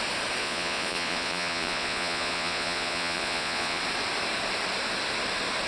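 Steady rush of a waterfall, its thin, low-flow streams falling down a rock wall into a pool below.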